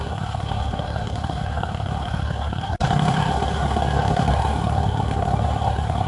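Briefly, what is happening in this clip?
Old farm tractor engines running as tractors are driven up and parked.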